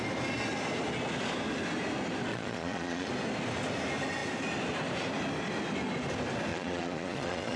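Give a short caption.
Double-stack intermodal container well cars rolling past close by: steel wheels on the rails making a loud, steady rumble with clickety-clack over the rail joints, and faint high wheel squeals now and then.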